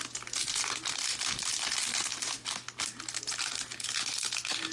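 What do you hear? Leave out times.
Foil wrapper of a Panini Mosaic baseball card pack crinkling and tearing as it is ripped open by hand: a dense, uneven run of sharp crackles.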